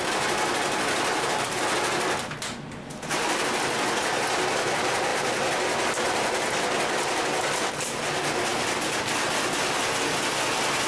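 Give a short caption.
Small steel valve keepers rattling rapidly inside a plastic water bottle with cleaning liquid, shaken hard by hand as a makeshift parts tumbler to clean them.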